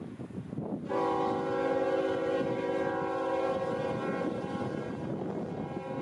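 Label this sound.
train horn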